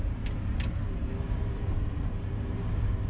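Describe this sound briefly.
Feller buncher's diesel engine and hydraulics running steadily, heard from inside the operator's cab.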